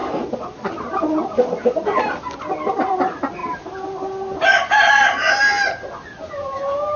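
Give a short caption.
A small flock of Marans and gold-laced Wyandotte chickens clucking throughout.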